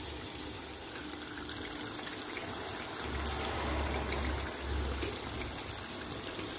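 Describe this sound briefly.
Spring rolls deep-frying in a pot of hot oil.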